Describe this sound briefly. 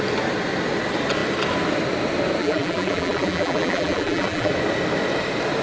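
Steady driving noise of a 2011 Dodge Charger cruising on a paved road, tyre and wind rush with the engine under it, heard from inside the car.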